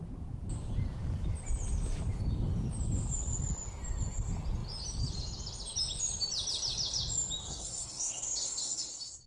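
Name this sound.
songbirds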